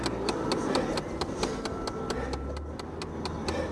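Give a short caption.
Inside a moving car's cabin.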